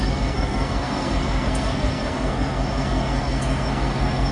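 Diesel locomotive leading a work train, its engine running with a steady low drone as it approaches slowly.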